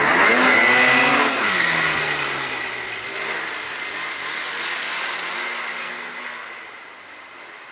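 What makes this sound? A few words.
engine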